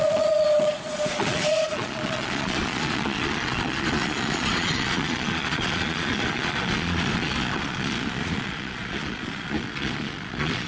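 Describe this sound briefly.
Steam locomotive C22, a 1902 Beyer Peacock 2-6-0, working past with a steady beat of exhaust puffs.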